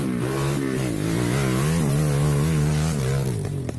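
Off-road trail motorcycle engine revving, its pitch rising and falling as the throttle is blipped again and again. The note drops away suddenly near the end.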